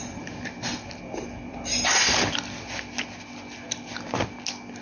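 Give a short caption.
Chewing and biting a hard white chocolate bar.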